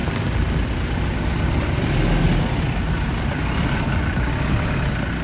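Off-road SUV engine running steadily, a low rumble.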